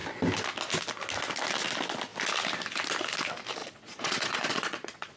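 Foil blind-box pouch crinkling and crackling as hands handle it and work it open, with a brief lull about four seconds in.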